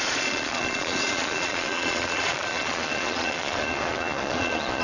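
Two EMD GP38-2 diesel locomotives with 16-cylinder EMD 645 engines approaching at the head of a freight train, running under power and slowly getting louder. A thin, steady high-pitched tone runs throughout.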